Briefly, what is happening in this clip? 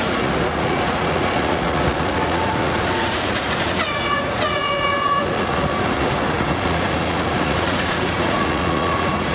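Steady, loud din of a heavy tracked excavator's diesel engine and hydraulics working in a rock excavation.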